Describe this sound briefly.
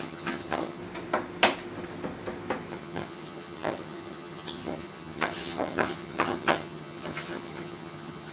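A chef's knife finely chopping salmon on a plastic cutting board.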